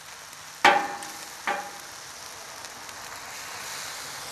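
Fried rice and vegetables sizzling on a Camp Chef flat-top gas griddle, a steady hiss. A metal spatula clanks against the steel griddle about half a second in, the loudest sound, and again more softly under a second later.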